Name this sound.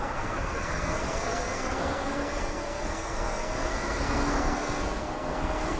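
electric motorcycle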